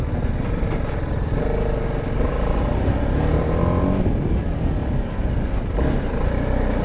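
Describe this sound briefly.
BMW motorcycle engine running at low speed and revving up and down as the bike is ridden over large stones on a rough off-road track.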